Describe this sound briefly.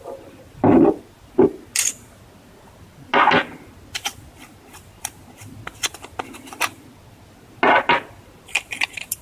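Aluminium flashlight bodies being unscrewed and handled: scattered clicks, taps and short scrapes of metal threads and parts, and pieces set down on a tabletop.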